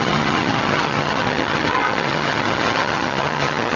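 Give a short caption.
Steady road traffic noise of passing cars.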